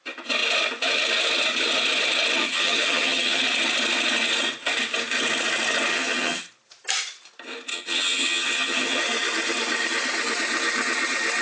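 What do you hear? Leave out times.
Fine-toothed hand saw cutting through a wooden block held in a bench vise, in fast, continuous strokes that stop briefly several times.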